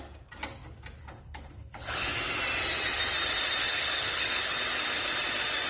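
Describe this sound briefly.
Cordless drill boring the broken exhaust-stud hole in a VW 1600 dual-port engine's cylinder head out to tap-drill size for an 8 mm × 1.25 thread.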